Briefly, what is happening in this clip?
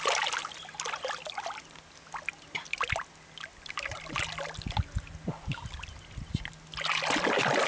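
Hands splashing and sloshing through shallow, thick muddy water while groping in the mud for catfish, in irregular bursts with small wet splatters between them.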